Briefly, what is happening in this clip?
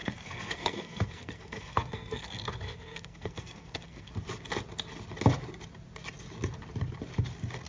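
Cardstock gift box being handled and set down on a work surface: scattered light taps, scrapes and paper rustles.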